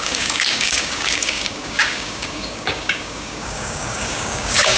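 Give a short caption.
A gloved hand squelching chicken pieces and perilla leaves through thick wet batter in a metal bowl.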